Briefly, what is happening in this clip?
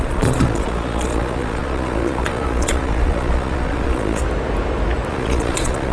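Wet squishing and chewing as fish curry and rice are mixed by hand and eaten, with many small scattered mouth and finger clicks over a steady low hum.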